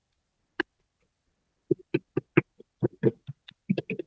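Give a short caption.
Meat masher chopping browned ground turkey in a frying pan.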